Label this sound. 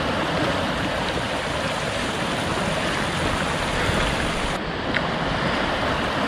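stream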